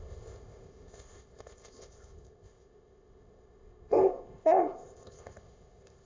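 A dog barks twice, loud and about half a second apart, roughly four seconds in. Before that there is faint crunching as a dog digs its nose and paws into snow.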